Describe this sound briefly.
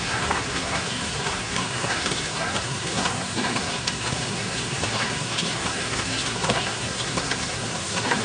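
Minneapolis single-cylinder steam traction engine running steadily, with a hiss of steam over the engine's mechanical clatter.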